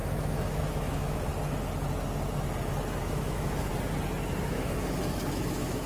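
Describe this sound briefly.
A tractor-driven grain loading machine running steadily, with a low engine-and-machinery drone as paddy pours from its spout into a trailer.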